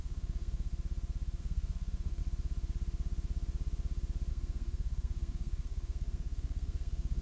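Steady low electrical hum with overtones and a fast, even pulsing: mains hum in the playback or transfer chain, with no programme sound, on a blank blue-screen stretch of tape.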